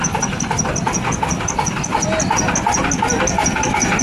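Small single-cylinder diesel engine of a modified hand tractor (kuliglig) idling, with an even, fast ticking beat of about six or seven strokes a second that grows a little louder near the end.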